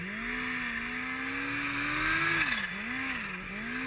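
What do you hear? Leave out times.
Turbocharged snowmobile engine revving up and down as the throttle is worked through deep powder.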